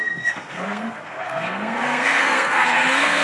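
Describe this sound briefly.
Drift car's engine revving hard, its pitch climbing and dropping several times, with tyres squealing and skidding as the car slides sideways around the course.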